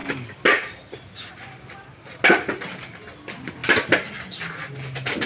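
Husked coconuts knocking as they are tossed by hand into woven baskets and onto the pile: four or five sharp knocks a second or so apart.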